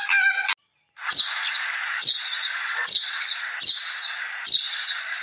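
Flamingos honking briefly, then after a short break a dense chorus of sparrows chirping, with a loud sharp chirp about once a second.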